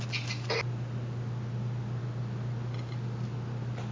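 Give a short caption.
Kitchen handling sounds: a few sharp clicks and crinkles as a small packet is torn open over a coffee mug.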